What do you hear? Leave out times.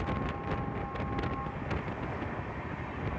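Running noise of a moving passenger train heard from an open coach doorway: wheels rumbling on the rails, with sharp clacks at rail joints and wind on the microphone. A steady whine of several notes comes and goes several times.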